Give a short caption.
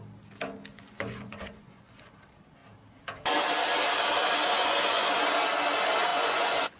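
Fuel tank being flushed out: several stretches of steady rushing water, in between spells of rattling and scraping as gravel, mud and rust flakes inside the metal tank are shaken loose.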